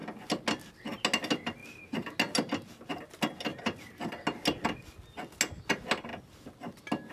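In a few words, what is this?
ratcheting wrench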